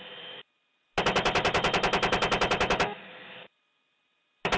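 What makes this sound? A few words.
chain gun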